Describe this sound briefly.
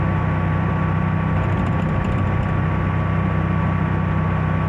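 25-horsepower Kohler V-twin engine in a 1987 Dodge Ram 50 pickup running steadily at a road cruise, heard from inside the cab, with a thin steady whine above the low engine drone.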